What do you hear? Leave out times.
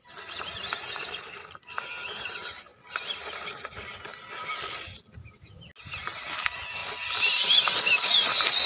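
The small 260 electric motor and gearbox of an RC scale crawler whining as it drives, coming and going in bursts with short pauses as the throttle is worked.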